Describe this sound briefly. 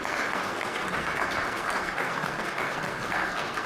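Audience applauding.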